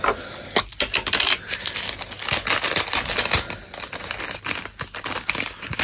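Small plastic bags crinkling and rustling as they are handled and opened, with irregular sharp clicks and crackles throughout.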